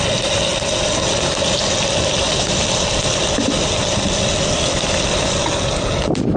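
Wood campfire burning with a steady hiss and scattered sharp crackles. A little over five and a half seconds in, louder and denser crackling and popping begins.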